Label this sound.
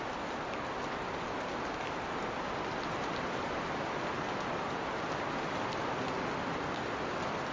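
rain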